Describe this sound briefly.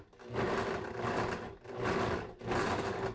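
Blendtec Designer 725 blender pulsing chunky chicken salad ingredients (chicken, apple, celery, walnuts), chopping them down.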